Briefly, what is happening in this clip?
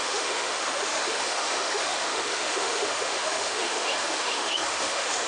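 Steady hiss of background noise.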